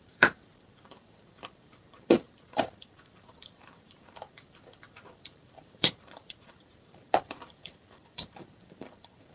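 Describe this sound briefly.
Close-miked eating.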